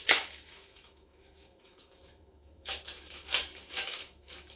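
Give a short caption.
Glitter-coated repositionable double-sided adhesive sheet peeled off a stainless steel tumbler: scattered sticky crackles.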